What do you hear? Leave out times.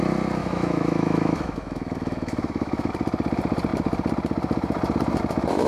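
Dirt bike engines: a bike ridden slowly over a rough forest trail, its engine note rising and falling with the throttle.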